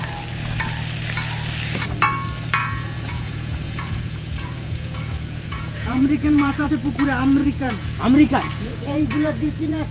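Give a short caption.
Minced chicken sizzling in mustard oil on a wide tawa, with a metal spatula scraping and tapping the pan as the meat is stirred and turned.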